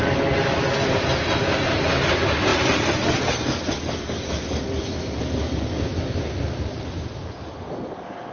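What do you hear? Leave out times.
Freight cars of a passing manifest train rolling by at speed: a steady rumble and clatter of steel wheels on rail, with a faint high wheel squeal at times.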